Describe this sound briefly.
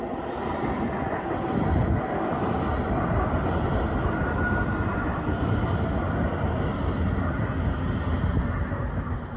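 A RET metro train passing over a level crossing.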